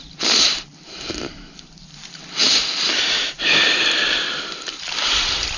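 Gill net being handled as a fish is worked free of the mesh by hand, a soft rustling, with two short sharp hissing noises about half a second and nearly two and a half seconds in.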